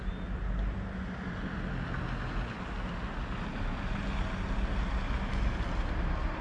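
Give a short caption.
Approaching train: a low rumble with a steady drone, slowly growing louder.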